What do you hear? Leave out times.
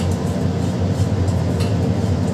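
A fan hums steadily, with a few sharp metallic clinks of a utensil and bowl against a cooking pot as rice is added to it.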